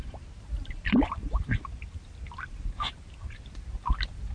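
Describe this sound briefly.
Birds chattering in fast runs of short chirps.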